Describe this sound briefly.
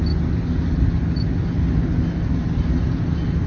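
Steady low rumble of a diesel freight train approaching in the distance, with wind on the microphone.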